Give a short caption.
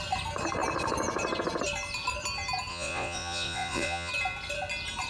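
Cowbells ringing steadily on grazing livestock.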